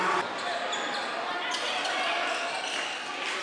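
Basketball game in a gym: loud crowd noise cuts off abruptly less than half a second in. After it come quieter crowd voices and a basketball bouncing on the hardwood court, with scattered short clicks.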